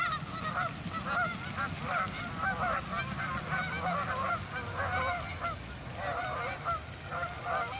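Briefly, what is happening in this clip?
A flock of geese honking, many short calls overlapping at two or more pitches.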